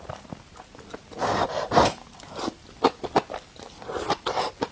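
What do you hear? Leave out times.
Close-miked eating of stir-fried mala xiang guo, with wide noodles and sausage bitten off and chewed, wet mouth clicks and smacks.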